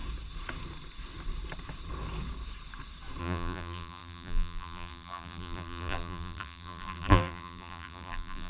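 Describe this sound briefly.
Motorcycle on the move: a steady low rumble and wind noise on the camera microphone, with frequent irregular crackling clicks.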